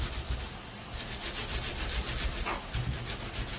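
Flat hands rolling a wet, soapy wool cord back and forth on a terry-cloth towel: faint rubbing strokes repeating several times a second, the wool fibres being felted together into a cord.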